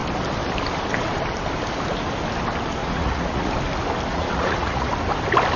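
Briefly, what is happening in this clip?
Steady rush of moving water with small scattered splashes and drips.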